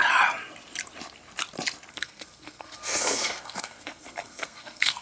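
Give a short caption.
Close-miked mukbang eating sounds: wet chewing and mouth clicks.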